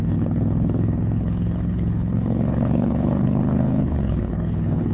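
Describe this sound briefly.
Triumph Scrambler 1200 XC's 1200 cc parallel-twin engine accelerating hard through the gears.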